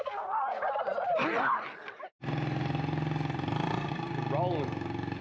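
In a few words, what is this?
dirt bike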